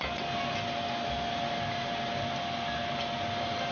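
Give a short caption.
Steady electrical hum from a kitchen appliance, a high tone over a lower one.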